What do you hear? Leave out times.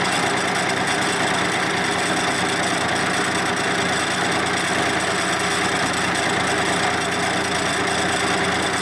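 Milling machine end mill cutting a flat into a heat-treated steel R-8 shank, with steady motor and cutting noise and a steady high whine. The steel is hard and the cut goes slowly.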